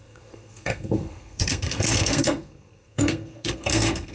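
Hand tools clattering and rattling as they are rummaged through while searching for a 3mm Allen wrench, in two bouts of a second or two each after a quiet first moment.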